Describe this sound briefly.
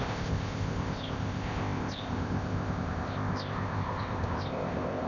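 Steady low engine rumble.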